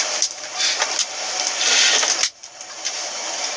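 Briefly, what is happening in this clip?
Steady hiss with a few sharp clicks and knocks scattered through it.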